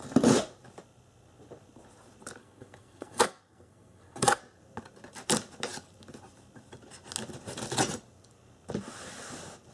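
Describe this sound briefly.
A knife slicing through packing tape on a cardboard shipping box, with scattered sharp scrapes and taps of the blade and cardboard.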